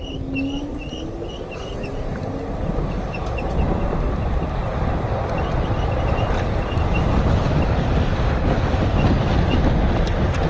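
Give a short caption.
Wind rushing over the microphone, with road and tyre noise from a Citycoco 1000 W electric scooter riding along a street.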